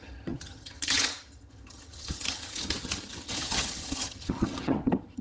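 Plastic shrink wrap being torn and peeled off a laptop's cardboard box: a sharp rip about a second in, then a long stretch of crinkling as the film is pulled away, and a few short knocks near the end.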